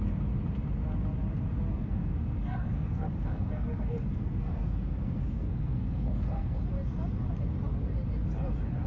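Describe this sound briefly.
Steady, loud cabin noise inside an Airbus A319 airliner on approach: a constant low engine and airflow rumble. Indistinct voices of people talking sound faintly over it now and then.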